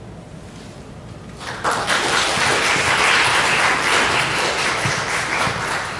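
Audience applauding, beginning about one and a half seconds in after a short hush and tapering off near the end.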